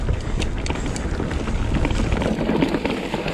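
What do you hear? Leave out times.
Mountain bike rolling over a dirt and rocky trail: steady tyre crunch on loose soil and stones, with frequent small clicks and rattles from the bike.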